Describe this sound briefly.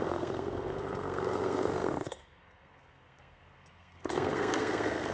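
Oleo-Mac GS 350 two-stroke chainsaw running at full throttle, cutting through a log, its pitch dipping slightly now and then as the chain loads in the wood.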